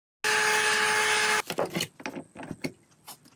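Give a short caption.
Workshop sounds of parts being worked on, in short abrupt snippets: clicks, knocks, rattling and scraping, with two brief bursts of a steady small power tool that start and stop suddenly.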